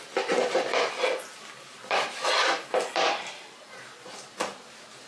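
Kitchen knife slicing raw chicken breast on a plastic cutting board: a handful of irregular knocks and scrapes of the blade against the board, with a longer scraping stroke about one and a half seconds in.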